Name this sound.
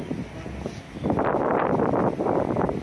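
wind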